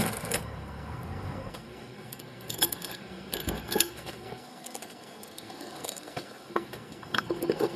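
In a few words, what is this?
arc welder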